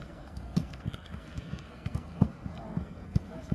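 Footballs being kicked and bounced on a grass pitch: a string of short, irregular thuds, a few of them sharp and loud, over the murmur of players' voices.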